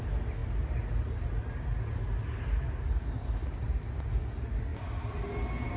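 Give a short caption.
Steady low rumble of city traffic as outdoor background.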